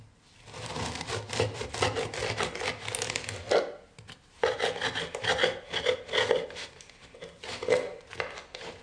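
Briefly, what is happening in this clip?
A bread knife sawing through a crusty loaf on a wooden board.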